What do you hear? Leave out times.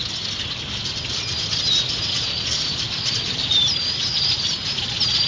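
A huge flock of birds passing overhead.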